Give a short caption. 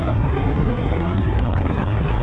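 Steady road and engine noise of a car driving through a road tunnel, heard from inside the car, with a low hum underneath.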